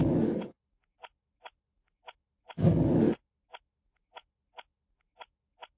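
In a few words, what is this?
clock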